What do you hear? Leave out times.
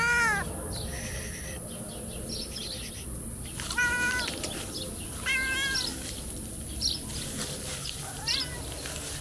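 Tabby cat meowing over and over, about eight separate meows that each rise and fall in pitch.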